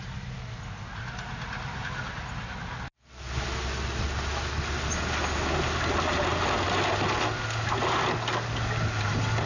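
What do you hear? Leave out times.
Diesel engine of heavy construction machinery running steadily, with a busy clatter of knocks and rattles over the hum.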